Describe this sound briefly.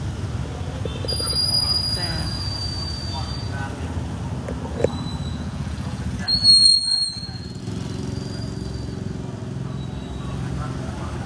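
Steady low vehicle rumble with voices in the background.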